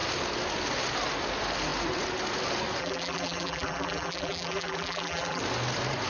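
Steady outdoor background noise of vehicles running nearby, an even hiss with no single event standing out.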